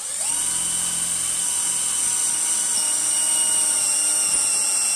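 Mustool 20 V cordless hammer drill spinning up with a quick rising whine, then running steadily at full speed as a small drill bit bores into a hard wooden beam. It cuts out just before the end.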